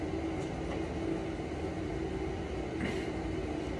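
Steady low machine hum with a faint constant tone, the room's background noise. A short faint breath comes about three seconds in.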